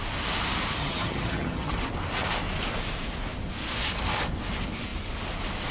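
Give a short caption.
Nylon shell of a down sleeping bag rustling in several scratchy bursts as the sleeper shifts inside it and pulls it around his head, over a low steady rumble.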